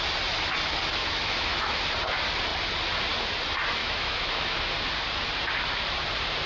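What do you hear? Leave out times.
A ready-mix concrete truck's diesel engine runs steadily at the pour, with a few sharp knocks and clatters of tools and distant voices of the crew.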